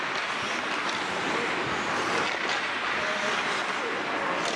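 Ice hockey rink noise during play: a steady hiss of skates on the ice, with scattered sharp clicks of sticks and puck.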